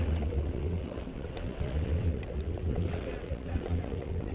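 Wind buffeting the microphone over the low rumble of a boat and the wash of the sea.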